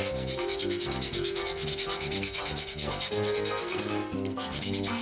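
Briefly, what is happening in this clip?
Sandpaper rubbed by hand in quick back-and-forth strokes over the wooden handle of a Fulton ratcheting screwdriver.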